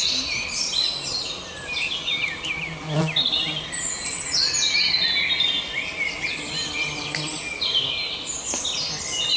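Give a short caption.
Several woodland birds singing over one another in a busy, continuous chorus of quick falling trills and chirps, with a couple of faint knocks.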